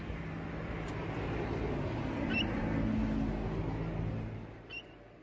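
A male dromedary camel calls from its throat with its dulla blown out of its mouth: a rough, crackling start that settles into a steady low drone and fades away near the end. The dulla display is a sign of a bull in rut.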